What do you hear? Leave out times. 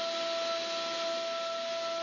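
CNC machining spindle turning an OSG WXL-LN-EBD long-neck ball end mill at 20,000 rpm while it mills NAK80 mould steel, giving a steady whine whose tones sit in step with the spindle speed. A constant hiss of the coolant jet runs under it.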